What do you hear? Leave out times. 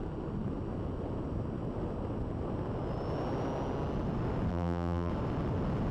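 ValueHobby E450 brushless electric motor spinning an 11x5.5 propeller on a foam RC airplane in flight, heard from a camera on the airframe: a loud steady rush of prop wash and wind with a thin high motor whine.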